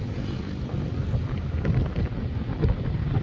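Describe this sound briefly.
Wind buffeting the microphone over vehicle engine and road noise while riding in open air through city traffic.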